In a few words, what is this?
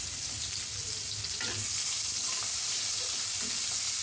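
frying onions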